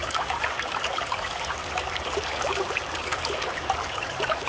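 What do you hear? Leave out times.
River water running steadily through an aluminium sluice box and over its riffle mat, a continuous rushing, trickling flow with faint small ticks of sand and gravel washing down the box.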